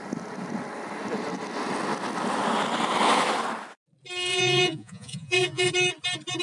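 A rushing noise that grows louder for about four seconds, then a car horn: one longer blast followed by a quick run of short toots, sounded at horses standing on the road ahead.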